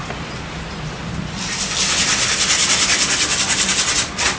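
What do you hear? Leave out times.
Compost and potting soil pouring out of plastic bags into coir-lined wire planters, with the bags crinkling.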